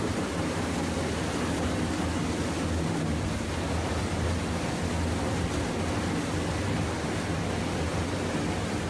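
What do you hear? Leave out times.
Plastic film pre-washer running: a steady machine hum with rushing, splashing water in its washing tank.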